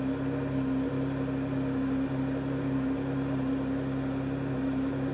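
Porsche 911 GT3 (991) flat-six idling steadily while still warming up, heard inside the closed cabin as a steady low exhaust drone. The car has an aftermarket RSS centre-section exhaust with its valves disconnected and held open, which makes it extremely loud at low rpm.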